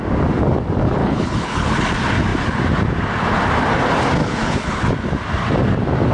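Wind buffeting the microphone over the steady noise of car traffic on the bridge deck alongside, swelling louder around three and a half seconds in.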